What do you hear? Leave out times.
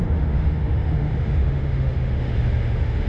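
Heavy diesel truck engine running with a deep, steady drone.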